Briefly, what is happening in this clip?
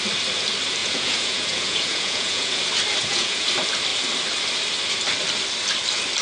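Kitchen tap running steadily, water splashing into a bowl in a stainless steel sink, with a few sharp clinks of dishes being handled by a raccoon.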